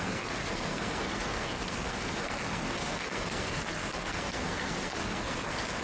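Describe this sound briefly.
Steady heavy rain falling: an even hiss scattered with many small drop ticks.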